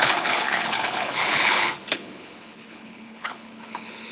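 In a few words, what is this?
handling noise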